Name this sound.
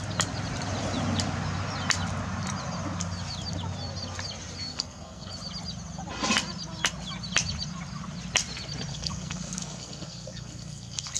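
chicken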